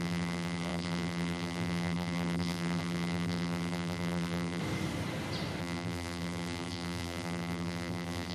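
Steady low background rumble with a thin, steady high tone held throughout and short high chirps every second or so.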